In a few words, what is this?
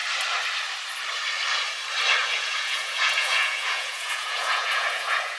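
vehicle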